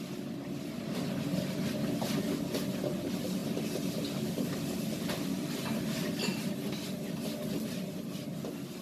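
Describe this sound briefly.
Stir-frying in a wok over a gas wok burner: a steady burner roar under the sizzle of food, with a metal ladle scraping and clinking against the wok as the ingredients are tossed, scattered through the whole stretch.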